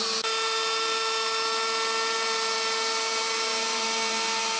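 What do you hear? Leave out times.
CNC router spindle running with a steady high whine as its small bit cuts a curved groove into an oak board.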